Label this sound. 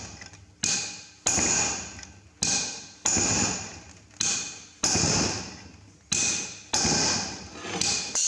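hammer and chisel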